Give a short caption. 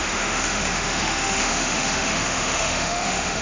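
Hindustan 60 tractor's diesel engine running steadily as the tractor is driven slowly, with people talking in the background.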